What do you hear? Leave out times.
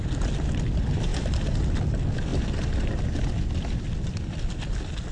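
Mountain bike moving at speed along the trail: wind rumbling on the microphone, with many small crackles and ticks from the tyres over leaf-covered ground.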